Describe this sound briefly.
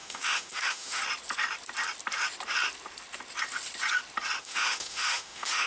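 Knife blade whittling a green stick.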